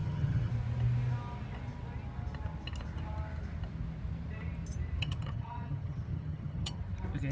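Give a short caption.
Knife and fork clinking and scraping against a ceramic plate as grilled vegetables are cut.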